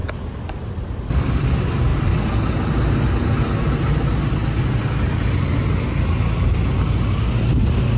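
Street traffic noise: a steady rumble of passing cars. About a second in it abruptly gets louder and fuller.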